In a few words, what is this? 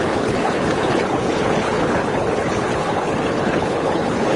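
water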